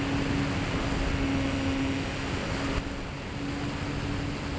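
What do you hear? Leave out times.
Onboard sound of a ParkZone Mustang brushless RC foam plane in flight: the electric motor and propeller hum steadily, shifting slightly in pitch with throttle, under heavy wind rush over the camera microphone.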